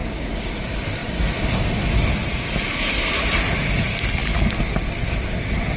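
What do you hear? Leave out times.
Wind buffeting the microphone over the wash of breaking surf and water splashing around a sea kayak.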